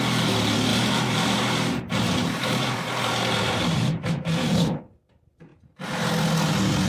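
Reciprocating saw cutting into the wooden sink-base cabinet, trimming the opening around a plumbing pipe for clearance. It runs steadily for about five seconds with two brief dips, stops for about a second, then starts cutting again.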